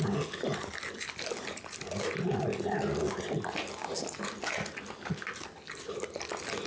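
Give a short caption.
Pit bull chewing and crunching a raw pony rib close to the microphone: irregular, rapid cracks and crunches of teeth on bone throughout.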